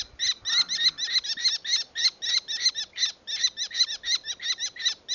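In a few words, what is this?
kestrel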